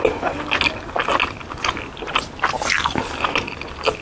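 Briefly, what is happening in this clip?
Close-miked eating of fried street food: biting and chewing with many sharp, crisp crunches at irregular intervals.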